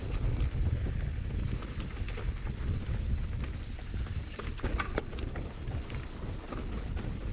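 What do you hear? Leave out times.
Wind buffeting the microphone in a steady low rumble while a mountain bike rides rough singletrack.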